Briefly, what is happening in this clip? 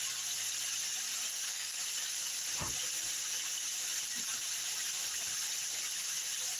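Diced chicken breast sizzling steadily in an electric skillet, an even hiss that holds at one level throughout. A few faint knocks come through now and then.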